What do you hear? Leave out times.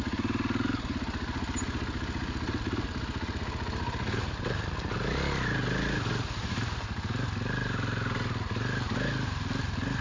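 Dirt bike engine running under way, its pitch rising and falling with the throttle.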